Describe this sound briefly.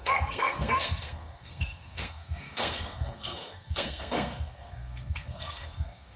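Sharp metallic clicks and clanks from a crewman fitting jumper cables at the side of an ER9M electric train.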